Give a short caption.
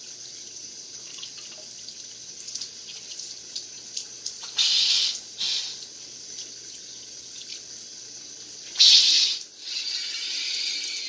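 Kitchen faucet running into a sink while a plastic sprinkler drive unit is flushed under it, with small clicks of handling.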